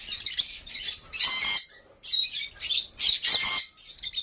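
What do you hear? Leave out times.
Lovebirds chattering: a dense stream of high-pitched chirps.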